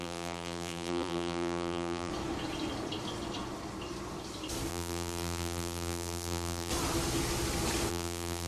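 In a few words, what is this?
tap water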